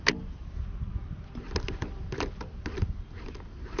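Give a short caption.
Handling of a baitcasting reel and rod.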